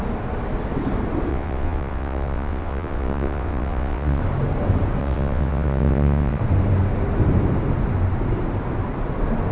中山區新庄里, Taipei City - beneath the freeway lanes
Standing beneath the freeway lanes, Sound from highway traffic, Traffic Sound, Sound from highway, Aircraft flying through, Birds singing, Binaural recordings, Zoom H4n+ Soundman OKM II